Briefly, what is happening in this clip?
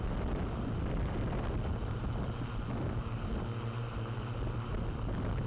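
Yuneec Typhoon Q500+ quadcopter's propellers and motors buzzing loudly over a steady rushing hiss.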